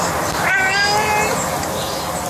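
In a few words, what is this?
cat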